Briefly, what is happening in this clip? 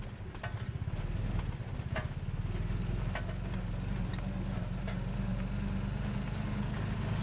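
Mototaxi's small motorcycle engine running steadily under way, heard from inside the cab.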